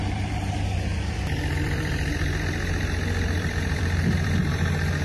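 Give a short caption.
D60 bulldozer's diesel engine running steadily.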